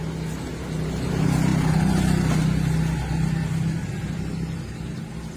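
A motor vehicle passing on the road, swelling to its loudest about one and a half seconds in and then fading away.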